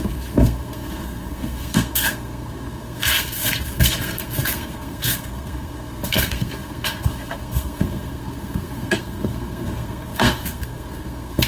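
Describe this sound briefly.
Two kittens play-fighting in and around a cardboard box: irregular scratching, tapping and rustling of claws and paws on cardboard, cloth and a wood floor.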